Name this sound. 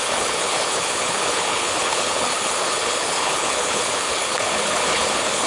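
hiss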